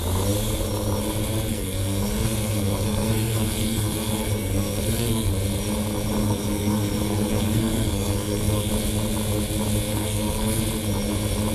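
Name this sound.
drone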